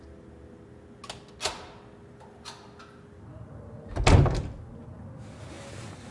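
A door shutting with a heavy thud about four seconds in, after a few faint clicks. A soft hiss follows.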